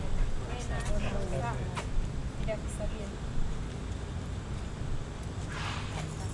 Cra., Medellín, Belén, Medellín, Antioquia, Colombia - inocencia fantasma
Este parque infantil se encuentra solo porque recién llovíó alrededor de las 5:45. DE allí se puede
deslumbrar la soledad que representa la ausencia de las inocentes almas de los niños jugando y
disfrutando de sus jóvenes vidas
4 September